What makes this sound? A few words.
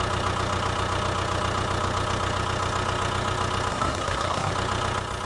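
engine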